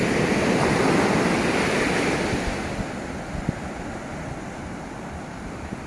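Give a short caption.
Ocean surf washing up a sandy beach.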